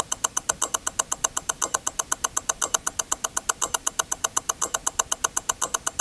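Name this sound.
watch movement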